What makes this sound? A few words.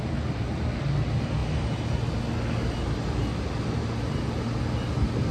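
air conditioner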